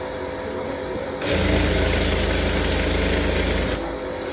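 Industrial sewing machine running a short seam for about two and a half seconds, starting about one and a half seconds in and stopping suddenly, as a folded fabric edge is stitched down.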